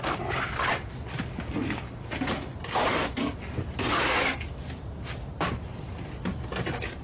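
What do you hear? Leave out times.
Plastering trowel scraping render mix off a mixing board and spreading it onto a brick wall.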